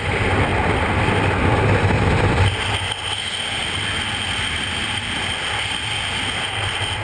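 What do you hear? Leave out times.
Loud freefall wind roaring and buffeting over a GoPro's microphone in a skydive, with a deep rumble that swells and eases.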